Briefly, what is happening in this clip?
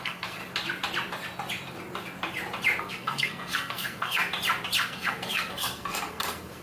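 Quick squeaky rubbing strokes of an applicator working frame adhesive into stretched screen mesh along an aluminum frame.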